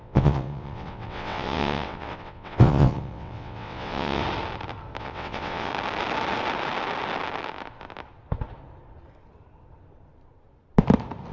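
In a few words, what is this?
fireworks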